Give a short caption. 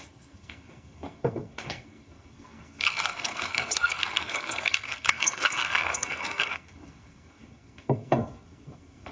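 A fork whisking raw eggs in a glazed ceramic bowl: rapid clinking strokes of the fork against the bowl in two long bouts.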